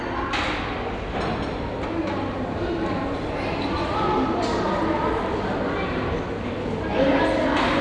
Unterbilk, Düsseldorf, Deutschland - Düsseldorf, Landtag NRW, staircase
At a semicircular staircase inside the Landtag building. The sounds of the lunch preparations from the downhall cafeteria. Some steps up and down the stairs. A group of children.
This recording is part of the exhibition project - sonic states
soundmap nrw - sonic states, social ambiences, art places and topographic field recordings